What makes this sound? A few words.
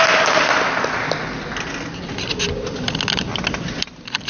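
audience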